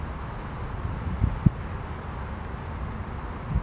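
Wind buffeting a handheld camera's microphone outdoors as a steady low rumble, with one short knock about one and a half seconds in.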